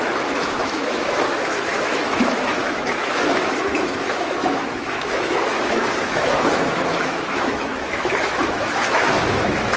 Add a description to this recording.
In an underground mine, to get into the "Butte" mine, we are forced to walk in a 1m30 deep water. It could get hard for material...